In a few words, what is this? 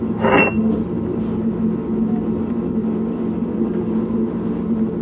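ceramic dish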